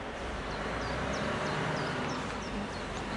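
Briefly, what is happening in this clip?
Steady distant outdoor rumble and hiss.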